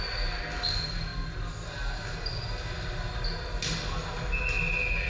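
Indoor court game: sneakers squeak in short chirps on a hard gym floor, with a longer squeal near the end, and a ball strikes sharply twice, about three seconds apart, echoing in a large hall.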